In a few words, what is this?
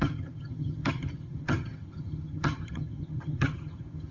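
basketball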